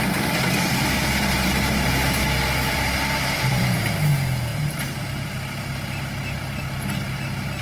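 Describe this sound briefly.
Diesel engine of a Kubota DC70 rice combine harvester running steadily.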